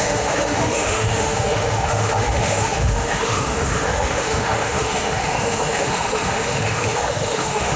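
Small stream of water running and splashing steadily into a shallow, weedy pool.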